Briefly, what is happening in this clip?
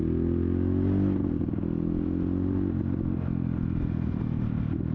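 Motorcycle with a loud exhaust under way, its engine note rising and falling with the throttle.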